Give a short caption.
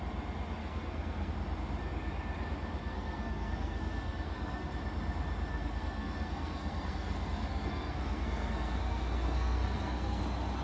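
Class 57 diesel locomotive's EMD two-stroke V12 engine running as it hauls a rake of coaches slowly past, with a deep steady rumble and a thin high whine above it, growing steadily louder as it draws near.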